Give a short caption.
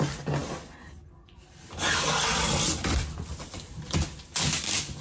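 Packaging and chair parts being handled while a boxed chair is unpacked: a stretch of rustling, with scattered clicks and knocks.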